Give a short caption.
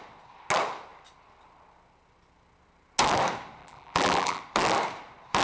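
Semi-automatic fire from a Smith & Wesson M&P 15 Sport AR-15 rifle in 5.56/.223.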